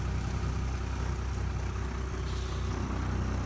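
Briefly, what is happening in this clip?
1944 Federal articulated truck's engine running as the truck drives slowly, heard from inside the cab.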